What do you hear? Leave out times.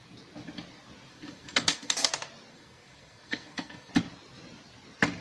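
Irregular clicks, knocks and scrapes from hands handling a UPS circuit board and small tools on a workbench while the board is being freed from the unit.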